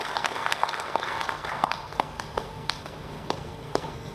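Audience applauding, dense at first and thinning to a few scattered claps in the second half.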